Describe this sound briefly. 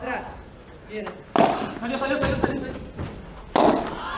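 Padel rallies: a string of sharp, irregular knocks from paddles striking the ball and the ball hitting the glass walls and court.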